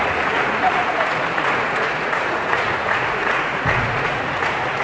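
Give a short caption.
Concert audience applauding: dense, steady clapping throughout.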